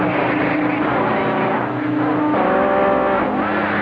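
Radio receiver audio from a transceiver tuned to a busy band: steady static hiss with several continuous heterodyne tones from other carriers. Near the middle a brief cluster of higher steady tones comes in over the noise.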